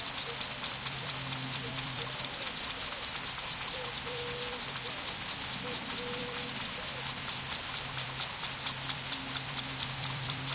Impact Sprinklers on Potatoes
Impact sprinklers irrigating .6 m tall potato plants. This is a field recording taken in Idaho, USA, on July 20, 2021. Recorded with Tascam DR-05X.
potato-irrigation, sprinkler, impact-sprinklers-on-potatoes, field-recording, irrigation, impact-sprinkler